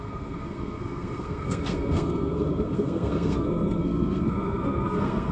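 Chinese diesel parking heater running at its first start-up, heard at the exhaust outlet: a steady rumbling rush with a fan whine on top, growing slightly louder. Combustion is under way.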